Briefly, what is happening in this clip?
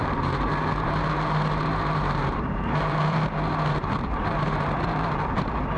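Outboard racing engine of a T850 race boat running hard at racing speed, its pitch steady, over a rush of wind and water spray.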